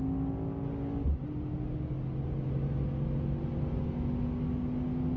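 Mercedes-AMG E 63 S's 4.0-litre V8 at full throttle, heard from inside the cabin, pulling hard at autobahn speed. About a second in, the engine note breaks for an upshift from fourth to fifth gear with a short thump, then carries on steadily under load.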